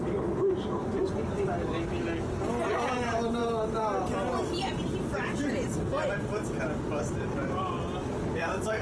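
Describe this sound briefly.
Disneyland Monorail train running, heard from inside the cabin: a steady running noise with voices over it.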